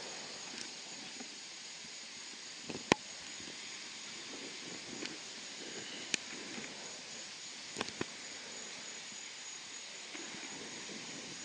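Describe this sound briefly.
Insects chirping: a steady high, finely pulsing trill over a faint hiss, with a few sharp clicks.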